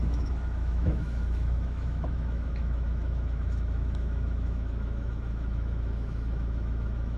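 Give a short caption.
Car engine running low and steady at idle, heard from inside the cabin.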